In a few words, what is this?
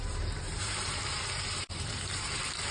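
frying food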